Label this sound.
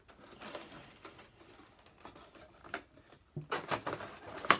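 plastic packaging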